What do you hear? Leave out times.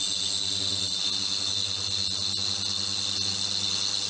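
Stainless-steel ultrasonic tank running under a water-filled plastic container.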